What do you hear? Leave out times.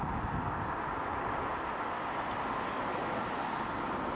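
A Class 66 diesel freight locomotive with its two-stroke V12 engine draws slowly closer at the head of a freight train. It is heard against steady road-traffic noise and gusts of wind buffeting the microphone.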